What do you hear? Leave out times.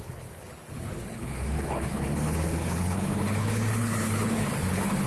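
UAZ-469 off-roader's engine revving up and falling back as its tyres spin in deep mud.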